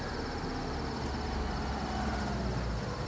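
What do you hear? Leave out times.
Crickets chirring steadily.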